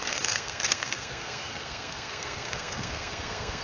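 Wind rumbling on the microphone with light rustling and a few faint crackles in the first second, the low rumble swelling near the end.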